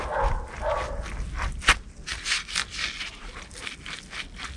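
Removed front wheel hub of a 1995 Chevrolet Blazer turned by hand, its worn bearings grinding roughly at first and then rattling with irregular clicks. The bearings are badly worn, the cause of the wheel hum.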